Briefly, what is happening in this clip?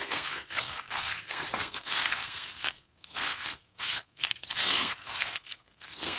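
Crumpled paper towel rubbing and crinkling across a steel flat-top griddle in short, repeated wiping strokes with a few brief pauses, wiping up leftover grease and oil after scraping.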